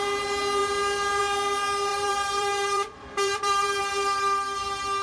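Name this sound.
air horn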